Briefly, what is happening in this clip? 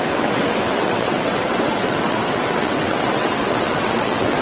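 Steady rush of water from a passing motor yacht's hull and wake.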